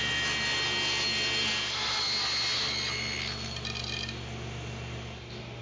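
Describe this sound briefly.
Table saw cutting a rabbet into a poplar molding strip.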